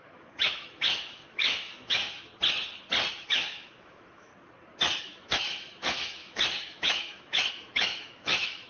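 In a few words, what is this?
parakeet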